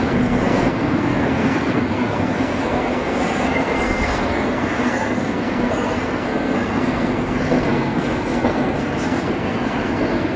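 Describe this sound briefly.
BNSF double-stack intermodal freight cars rolling past: a steady noise of steel wheels running on the rails.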